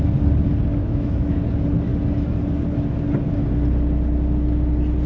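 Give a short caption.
Car on the move, heard from inside the cabin.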